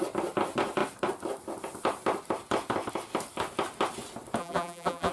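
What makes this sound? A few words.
crayon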